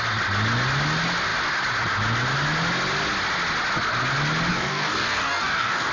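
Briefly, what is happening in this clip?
Ford Sierra doing a burnout.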